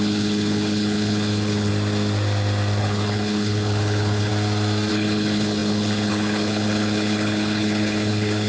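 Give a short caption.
Electric palm sander rigged as a paint shaker running steadily, vibrating two bottles of acrylic paint clamped in PVC holders on its pad to mix the settled pigment; a loud, even buzzing hum.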